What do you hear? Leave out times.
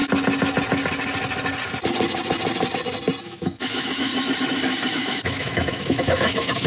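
Kitchen tap running into a stainless steel sink while a cast iron skillet is scrubbed under it with steel wool, a rough scratching over the splashing water.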